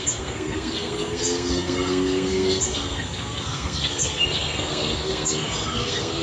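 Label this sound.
bird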